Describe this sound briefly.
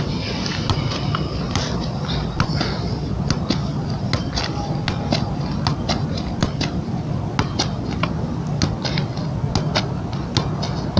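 Football being juggled.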